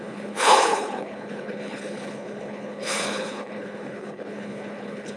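A man taking two deliberate deep breaths: a loud rushing breath about half a second in, then a softer one about three seconds in. A steady low hum runs underneath.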